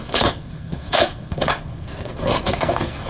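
Long cardboard rifle box being handled and opened: several sharp scrapes and knocks as the lid and flaps rub and bump against each other.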